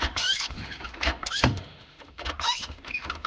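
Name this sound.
car jack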